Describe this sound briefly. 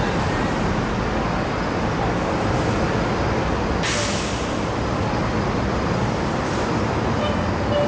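Steady city street traffic: cars and a city bus passing.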